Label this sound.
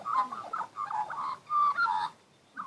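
magpie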